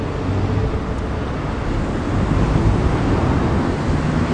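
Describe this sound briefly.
Kawasaki GPz1100's air-cooled inline-four idling steadily through a Kerker aftermarket muffler.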